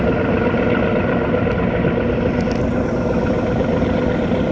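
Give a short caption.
Boat engine running steadily: a continuous drone with a faint steady hum over it.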